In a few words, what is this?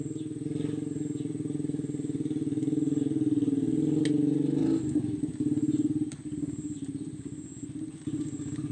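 engine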